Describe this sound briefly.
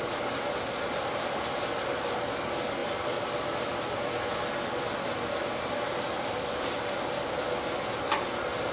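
Hands rubbing salt into a slab of raw pork belly in a stainless steel tray, a steady gritty scrubbing.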